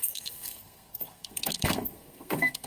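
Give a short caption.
Car keys jangling with handling rustle as the door of a 2012 Honda Accord coupe is opened.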